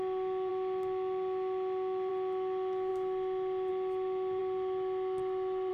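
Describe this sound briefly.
NordMende Elektra 58 valve radio's loudspeaker giving out the steady test tone of the signal generator's 550 kHz signal while the antenna coil is slid along the ferrite loop stick for the AM alignment.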